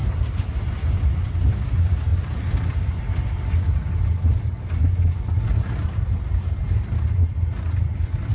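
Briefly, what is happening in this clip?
Steady low rumble in a Boeing airliner's cockpit as the jet taxis after landing. A faint steady tone and a few light clicks sound over it.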